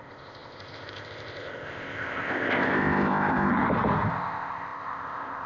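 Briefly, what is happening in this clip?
Two cars passing by on the road, one after the other: each a rush of tyre and engine noise that swells and fades.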